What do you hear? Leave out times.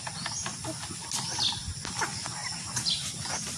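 Free-range native chickens clucking and calling, with short high chirps throughout.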